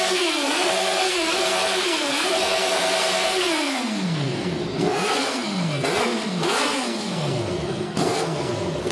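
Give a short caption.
Yamaha XJ6N's inline-four engine being revved repeatedly in short throttle blips, the pitch rising and falling several times.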